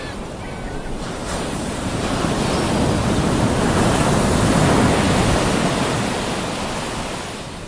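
Small waves washing onto a pebble shore, one surge swelling up to a peak about halfway through and dying away near the end.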